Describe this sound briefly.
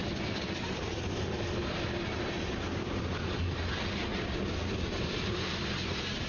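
Freight train tank cars rolling past at steady speed: a continuous rumble of steel wheels on rail with frequent sharp wheel clicks.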